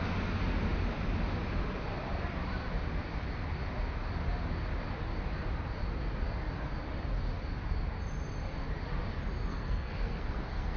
In the bottom of the track, Environmental Noise, Sony PCM D50 + Soundman OKM II